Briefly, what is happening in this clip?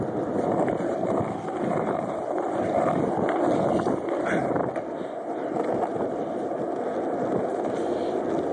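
Skateboard wheels rolling fast over asphalt, a steady rolling noise with a few sharp clacks from bumps and cracks in the pavement. The board is coasting with no braking, left to slow down on its own.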